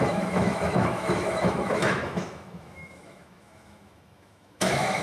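Miele professional washing machine drum tumbling a load of laundry in the wash, with a steady rumble and irregular knocks and clatter. The sound fades to near silence about halfway, then comes back suddenly about four and a half seconds in.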